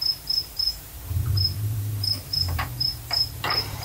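Cricket chirping in short, evenly spaced high chirps. A low muffled hum comes in about a second in, and a few light knocks follow near the end.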